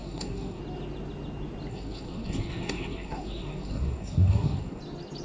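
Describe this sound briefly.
A small bird chirping in rapid trills of repeated notes, in three bursts, over a low steady hum.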